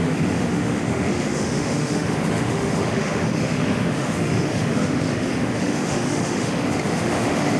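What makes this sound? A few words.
bird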